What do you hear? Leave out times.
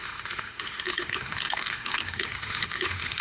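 Rain pattering close to the microphone.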